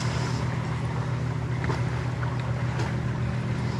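A steady low engine-like hum under wind noise on the microphone, with a few faint clicks.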